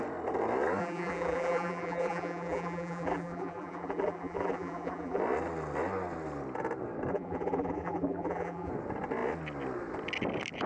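Derbi Senda Xtreme 50 moped's small two-stroke single revving up and easing off again and again at low speed, its pitch rising and falling. Near the end a few sharp scraping clicks, and the engine sound drops away.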